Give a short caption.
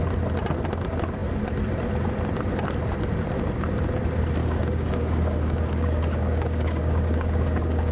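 Vehicle driving along a rough dirt track: a steady low engine drone, with many small rattles and knocks from the bumpy ride.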